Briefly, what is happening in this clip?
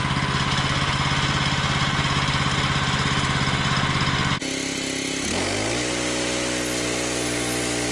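Portable band sawmill's gasoline engine running under load as the band blade cuts a frozen red oak log, with steady noise from the cut over the engine.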